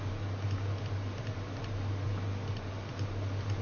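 A run of computer mouse clicks, many as quick press-and-release pairs, about two a second, as symbols are clicked one after another. A steady low hum lies under them.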